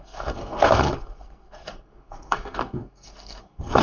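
Cardboard packaging being handled: a moulded insert tray sliding against and lifting out of a white cardboard box, in a few short scrapes and rubs, the loudest about a second in.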